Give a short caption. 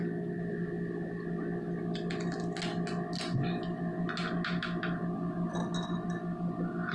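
Close-up eating sounds of crab legs being picked and eaten: irregular sharp clicks and cracks of shell and mouth, over a steady low hum.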